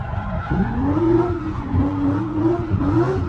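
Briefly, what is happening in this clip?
A drift car's engine revving up and down again and again, its pitch swooping many times, while the tyres squeal through long slides.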